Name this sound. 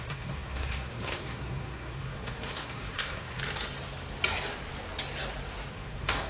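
dog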